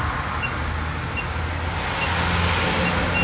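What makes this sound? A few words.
car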